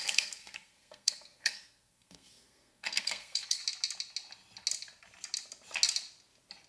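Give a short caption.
Plastic gears of a Downspin game clicking and rattling in short bursts as they are twisted by hand and key, with small plastic tokens clattering through them.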